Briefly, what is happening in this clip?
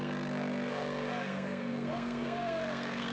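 A car's engine held at high, steady revs through a long burnout, the spinning tyres squealing in wavering tones above it.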